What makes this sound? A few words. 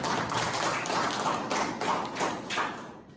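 applause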